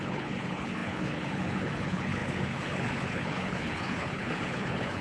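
A boat's engine running with a low steady hum under a hiss of water and wind; the hum fades in the second half.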